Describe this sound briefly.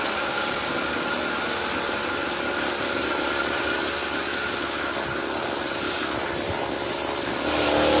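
42cc Homelite chainsaw engine powering a motorized bicycle through a friction drive, its revs rising and falling with the throttle.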